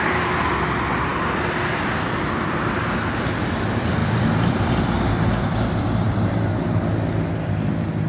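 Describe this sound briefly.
Heavy diesel trucks passing close by on a highway: engines droning with tyre and road noise.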